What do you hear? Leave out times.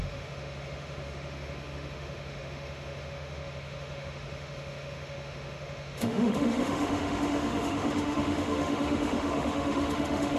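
Big Cam Cummins diesel in a Versatile 835 tractor cold-starting without starter fluid: after a steady low hum.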